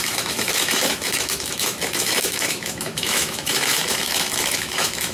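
Plastic snack bag crinkling in quick, irregular crackles as it is pulled open and handled.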